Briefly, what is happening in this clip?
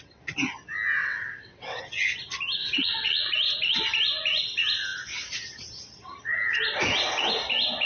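Birds calling outdoors.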